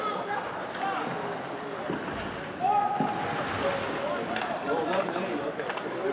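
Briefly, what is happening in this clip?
Spectators' voices in a sparse ice hockey arena.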